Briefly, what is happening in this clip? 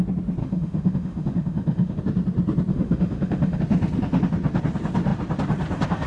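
GWR Churchward 4300-class 2-6-0 mogul steam locomotive No. 7325 working a passenger train, its exhaust beats and running gear growing steadily louder as it approaches.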